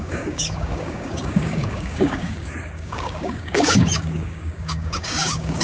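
Water lapping and splashing against the side of a fishing boat's hull, in irregular slaps, the loudest about three and a half seconds in, over a faint steady low hum.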